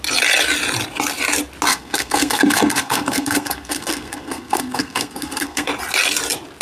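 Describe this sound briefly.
Batter of eggs, sugar, flour and oat flakes being beaten by hand with a fork in an enamel bowl.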